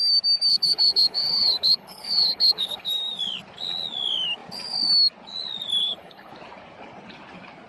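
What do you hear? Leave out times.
Golden-bellied gerygone (remetuk laut) singing.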